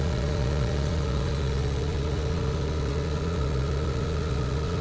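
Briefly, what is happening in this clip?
Stock exhaust of a Suzuki Jimny JB23's 660 cc turbocharged three-cylinder engine heard at the tailpipe: idling steadily.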